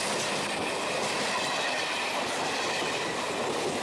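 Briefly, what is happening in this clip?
Chennai suburban electric multiple unit (EMU) local train passing close by, its wheels clattering over the rail joints.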